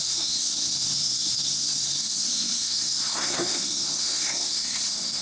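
Steady, high-pitched chorus of summer insects droning without a break. A short indistinct voice sounds about three and a half seconds in.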